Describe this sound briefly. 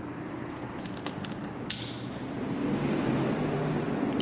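Rope handling: Prusik cord rustling as it is wrapped around the main rope, with a few sharp clicks of carabiner hardware.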